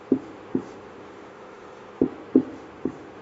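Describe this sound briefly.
Marker pen writing on a whiteboard: faint, irregular ticks and short strokes as the tip meets the board.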